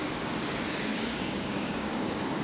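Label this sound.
vehicle engine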